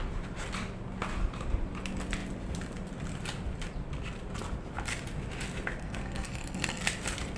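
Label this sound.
leaves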